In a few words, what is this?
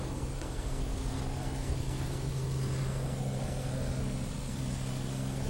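engine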